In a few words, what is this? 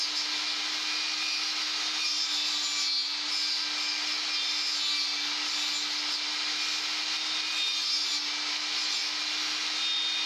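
table saw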